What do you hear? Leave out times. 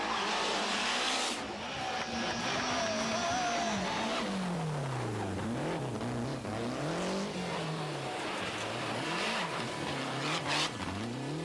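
Group A Lancia Delta rally car's turbocharged four-cylinder engine running hard at high revs.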